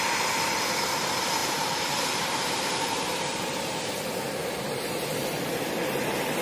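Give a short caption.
Fighter jet engines at taxi power: a steady rushing hiss with a high whine.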